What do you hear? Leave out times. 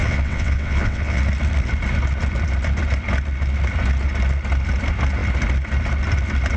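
360 sprint car's V8 engine running steadily, heard from a camera mounted on the car, a loud, even low rumble with no sharp changes in pitch.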